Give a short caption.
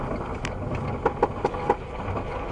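A car driving on snow, heard from inside the cabin.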